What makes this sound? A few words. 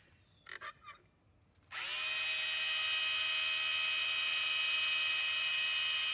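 rotary hammer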